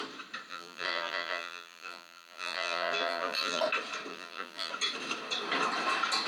West Loop, Chicago, IL, USA - gate
contact mic recording of chain link fence next door to Baba Pita.